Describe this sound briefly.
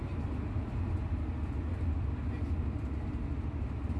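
Steady low road and engine rumble of a road vehicle at highway speed, heard from inside the cabin.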